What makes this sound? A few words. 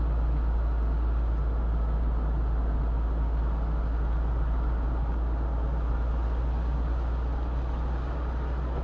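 car interior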